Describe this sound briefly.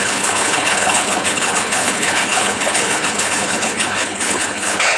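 Electric sewing machine stitching fabric.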